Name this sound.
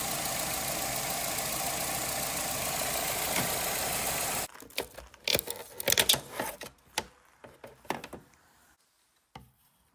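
car mirror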